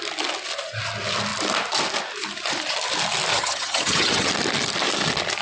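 Plastic packaging bag crinkling and rustling as hands handle the bicycle pedals wrapped inside it, a dense run of rapid crackles that grows loudest about three and a half seconds in.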